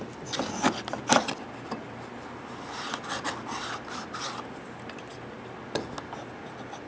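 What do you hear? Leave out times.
Hand tools cutting wood: groups of short scraping, rasping strokes, with sharp clicks and knocks in between and no motor running.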